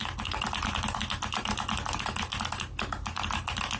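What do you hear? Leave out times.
Mechanical keyboard with NovelKeys x Kailh Box Jade clicky switches being typed on continuously: a dense run of sharp clicks from the keypresses.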